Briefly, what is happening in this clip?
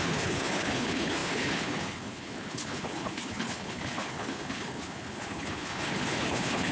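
Norfolk Southern mixed freight train's boxcars and hoppers rolling past close by, steel wheels running on the rails in a steady loud din.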